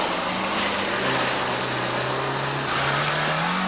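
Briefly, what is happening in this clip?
Off-road 4x4 engine running under load with a steady note.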